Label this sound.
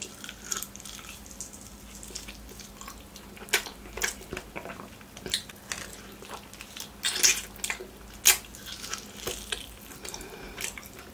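eating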